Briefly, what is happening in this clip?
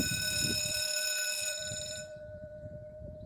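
French level-crossing warning bell ringing steadily while the barriers come down.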